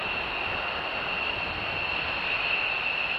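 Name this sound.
jet engine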